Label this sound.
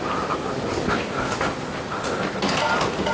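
rustling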